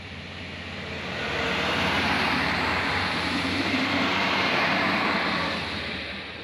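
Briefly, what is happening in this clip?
Passenger multiple-unit train passing close by over a level crossing.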